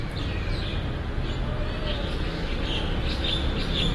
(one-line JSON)
{"title": "竹東林業展示館, 竹東鎮Hsinchu County - Birds call", "date": "2017-01-17 11:49:00", "description": "Traffic sound, Birds call", "latitude": "24.74", "longitude": "121.09", "altitude": "124", "timezone": "GMT+1"}